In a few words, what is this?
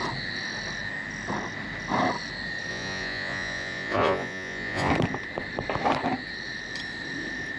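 frog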